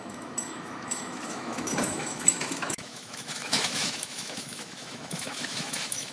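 A puppy's paws scrabbling and clicking on a hardwood floor as it runs around a chair, then, after a cut about halfway through, a dog's feet scuffing and rustling through dry leaf litter as it runs around a tree.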